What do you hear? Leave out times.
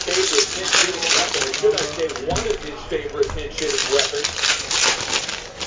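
Shiny foil trading-card pack wrappers being torn open and crinkled by hand, an irregular run of crackling and tearing that goes on pack after pack.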